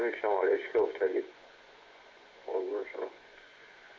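A man's voice on a recorded telephone voicemail played back, thin and tinny, in two short phrases over a steady line hiss.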